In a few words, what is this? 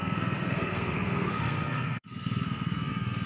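engine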